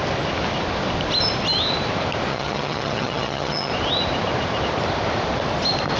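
Small birds giving scattered short, high chirps, some rising in pitch, over faint steady outdoor background noise.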